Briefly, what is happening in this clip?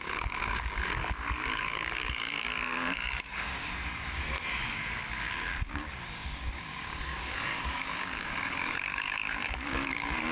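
KTM 350 SX-F's single-cylinder four-stroke engine revving up and down through the gears under race load, heard from the bike's own onboard camera. Wind buffets the microphone, and sharp knocks come now and then from the bike hitting bumps.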